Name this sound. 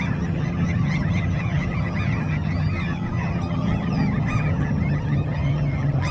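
birds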